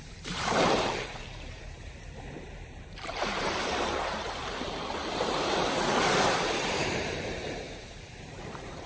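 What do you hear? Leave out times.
Small waves washing up a sandy beach, rising and falling in repeated surges.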